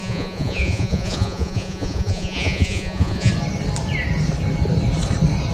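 Birds calling: a few short calls that sweep down in pitch, at uneven intervals, over a steady low rumble.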